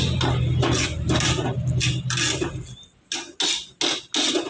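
Metal spatula scraping and knocking against an aluminium wok as meatballs and tempe in soy sauce are stirred, about two strokes a second. A low steady hum runs underneath and stops about two and a half seconds in.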